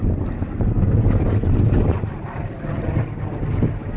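An F4U-4 Corsair's 18-cylinder Pratt & Whitney R-2800 radial engine running at power overhead, a little quieter in the second half, with wind buffeting the microphone.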